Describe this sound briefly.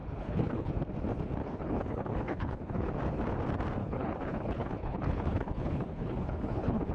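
Moving Indian Railways express train: a steady rumble of wheels on the track, with short rattles and clicks throughout, and wind on the microphone.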